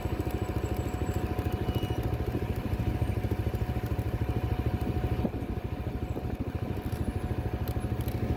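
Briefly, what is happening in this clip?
CFMOTO 300SR's single-cylinder engine running under way.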